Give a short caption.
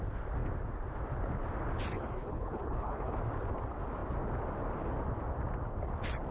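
Whitewater rapids rushing and splashing loudly around a kayak, close on a boat-mounted camera microphone.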